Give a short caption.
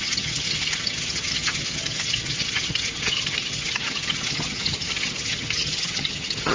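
Chunks of fish frying in hot oil in a pan: a steady sizzle with fine crackling of spitting oil.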